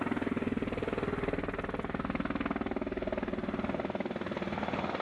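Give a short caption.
Helicopter turbine and rotor noise. A steady low hum comes first.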